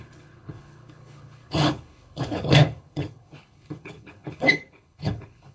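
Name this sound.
scraping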